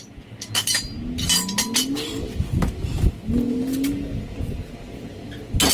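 Clicks and clinks of metal parts on a car's front end, with two rising squeaky creaks a couple of seconds apart and a louder knock near the end.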